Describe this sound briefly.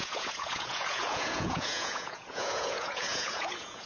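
Water splashing and sloshing irregularly as a person pushes through a near-freezing pond.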